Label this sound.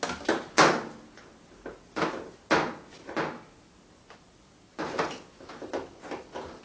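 plastic hose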